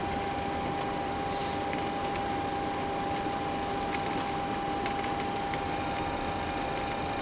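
Steady cockpit background noise of a Boeing 737-400 parked at the gate: a continuous rush of air and equipment noise with a steady mid-pitched whine, and a few faint clicks of switches being set on the panels.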